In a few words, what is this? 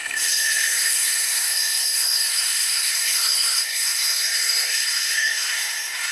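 circular saw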